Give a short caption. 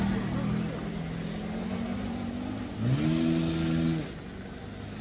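Small commuter motorcycle engine running and accelerating as it is ridden away and back on a test ride after a service.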